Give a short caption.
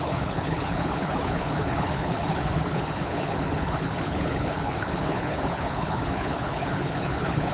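Steady rushing of flowing river water, even throughout, with no distinct clicks or knocks.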